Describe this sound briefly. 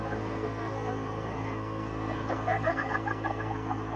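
Boat's two-stroke outboard motor running steadily under way, with passengers' voices over it.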